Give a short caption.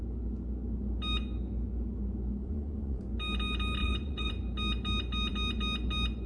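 Electric range's oven control panel beeping at each key press.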